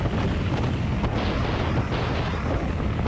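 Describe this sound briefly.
Dirt bike riding over a rough dirt road: a steady low engine and road rumble with wind buffeting the microphone.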